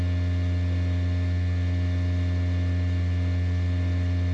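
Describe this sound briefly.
Steady low hum with a string of even overtones, unchanging throughout: an incubator running.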